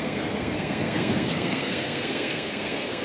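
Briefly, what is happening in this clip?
Small waves washing onto a sandy beach: a steady rush of surf.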